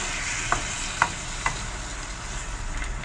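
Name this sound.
frying pan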